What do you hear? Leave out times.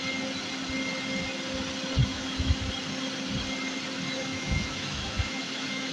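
A steady machine-like whirring hum with a few constant tones in it, and scattered faint low thumps.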